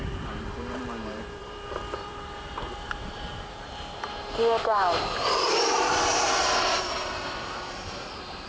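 Electric ducted-fan RC jet making a low pass over the field: its fan whine swells, drops in pitch as it goes by about five and a half seconds in, and fades away.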